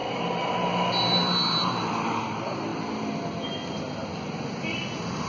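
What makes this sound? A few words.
honey bees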